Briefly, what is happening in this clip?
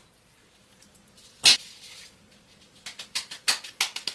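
Gloved hands working masa dough into a filled pupusa: two quick runs of sharp taps and pats.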